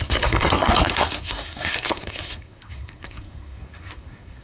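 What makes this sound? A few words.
shrink wrap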